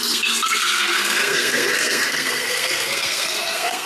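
Freshly boiled water poured in a steady stream from a stainless steel pot into a steel thermos flask, splashing, with a tone that rises gradually in pitch as the flask fills.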